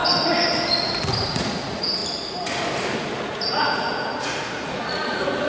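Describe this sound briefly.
Indoor basketball game: a ball bouncing on the hardwood court, many short high-pitched sneaker squeaks, and players' voices calling out, all echoing in a large gym.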